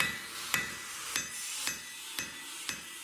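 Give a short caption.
Hand hammer striking red-hot 1095 steel on a steel anvil, forging a knife blank.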